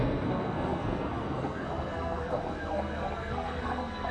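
A siren yelping quickly up and down, two or three times a second, over a dense, steady din of noise. A sharp crack sounds just after the start, and the whole sound cuts off abruptly near the end.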